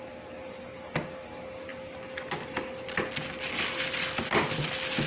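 A cat clawing and pawing at a cardboard box: a few sharp taps, then a dense scratchy crackle of claws on cardboard through the second half. A faint steady hum runs underneath.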